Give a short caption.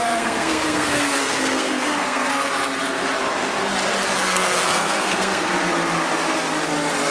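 Several pre-1961 front-engined Grand Prix cars racing past, their engines revving up and dropping back again and again as they change gear, one car's note running into the next.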